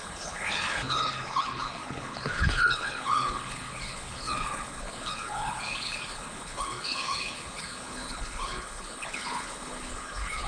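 Birds calling from the riverside trees in short, scattered chirps, with a single soft knock about two and a half seconds in.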